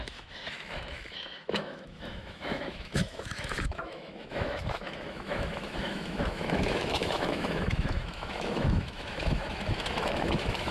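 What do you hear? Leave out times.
Mountain bike going over a rough dirt trail: tyres crunching and the frame and chain rattling.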